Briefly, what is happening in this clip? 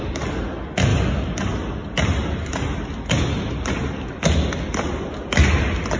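Slow ceremonial marching of an honour guard.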